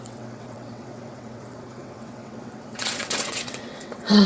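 A small clear plastic bag crinkling as it is handled about three seconds in, over a faint steady hum. Near the end comes a short hummed vocal sound that falls in pitch.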